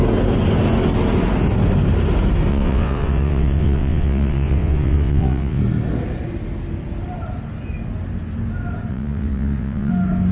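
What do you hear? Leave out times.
Road traffic: a vehicle passes close.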